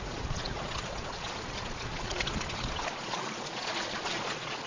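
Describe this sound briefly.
Small sea waves washing and lapping at the shore, a steady wash of water that swells and eases now and then.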